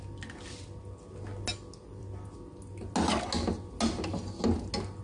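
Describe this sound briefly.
A slotted spoon knocking and scraping against a cooking pot as boiled carrot pieces are lifted out of their liquid: a scattering of sharp clinks.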